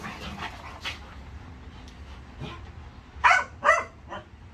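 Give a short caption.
Dogs barking as they play: scattered barks.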